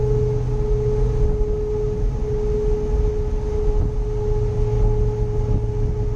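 Wind whistling through a metal ladder on a Toyota Sequoia's roof rack at road speed: one steady, unwavering tone with a fainter overtone above it, over the low rumble of wind and road, a sound likened to a Stuka dive bomber.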